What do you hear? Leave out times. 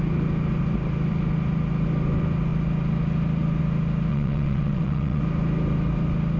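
Suzuki Boulevard M50's V-twin engine running steadily as the motorcycle is ridden.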